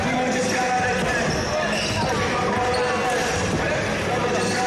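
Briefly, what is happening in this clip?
Crowd of spectators and players chattering in a sports hall, with a basketball bouncing now and then on the wooden court.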